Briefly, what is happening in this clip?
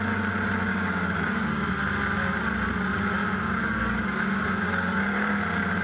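DJI Phantom quadcopter's motors and propellers humming steadily, heard close up from the camera it carries.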